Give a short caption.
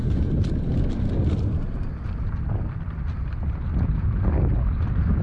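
Wind buffeting the microphone over the rumble of an electric mountain bike riding a dirt trail.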